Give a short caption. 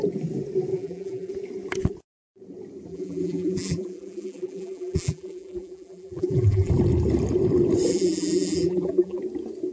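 Scuba diver breathing through a regulator underwater.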